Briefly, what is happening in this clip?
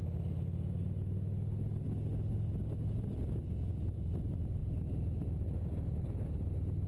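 Harley-Davidson touring motorcycle's V-twin engine running steadily at cruising speed, heard loud and close from the rider's seat.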